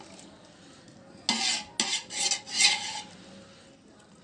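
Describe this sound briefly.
A metal spoon stirring a thick chicken curry in a large metal pot, scraping against the pot in four bursts with short pauses between.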